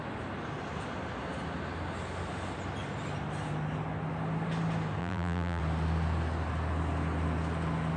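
Street traffic: a steady wash of vehicle noise, with a heavier vehicle's low engine hum growing louder about halfway through and holding to the end.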